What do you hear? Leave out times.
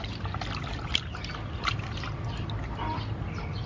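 Wet squelching, dripping and small splashes as hands squeeze and rub raw octopus in a basin of water.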